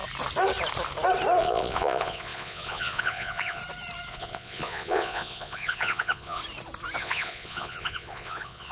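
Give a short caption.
A flock of free-ranging chickens clucking, with many short calls throughout.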